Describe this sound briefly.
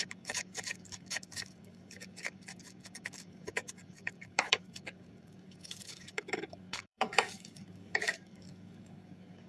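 Kitchen knife chopping green onions on a hard, plastic-covered countertop.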